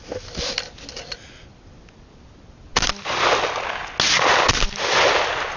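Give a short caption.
Several shotgun shots in quick succession.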